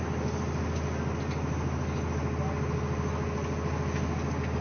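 Outrigger boat's engine running steadily under way, a constant low drone, with the hiss of spray and water rushing along the hull.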